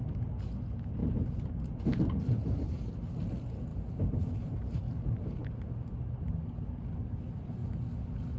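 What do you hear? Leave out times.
Shinkansen bullet train heard from inside the passenger cabin, pulling away from a station and gathering speed.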